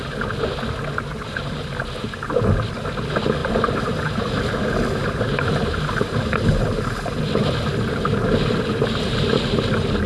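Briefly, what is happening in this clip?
Wind buffeting the microphone over the rush and splash of water along the hulls of a Hobie Tandem Island trimaran under sail, with a few brief slaps.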